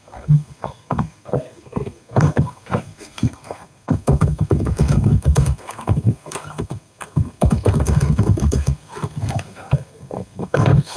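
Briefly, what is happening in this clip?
Typing on a computer keyboard: irregular runs of key clicks with a few short pauses.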